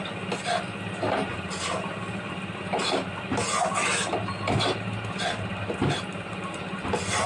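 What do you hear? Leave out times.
Flat metal spatula scraping and stirring gram flour roasting in ghee in a metal kadhai, with irregular rasping strokes against the pan: besan being roasted until its colour changes.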